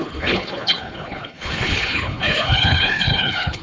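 A single drawn-out animal call, steady in pitch with a slight waver, lasting about a second and a half in the second half, over faint background noise with a few soft knocks.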